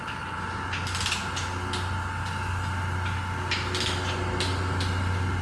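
A torque wrench ratcheting in three short bursts of rapid clicks as the Torx bolts of a camshaft thrust plate are tightened, over a steady low hum.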